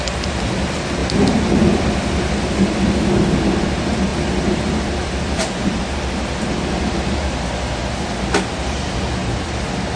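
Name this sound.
thunderstorm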